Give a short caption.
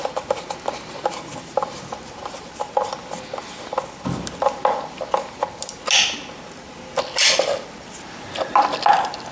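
Screwdriver working the terminal screws of a plastic one-way light switch: a run of small metallic clicks and scrapes.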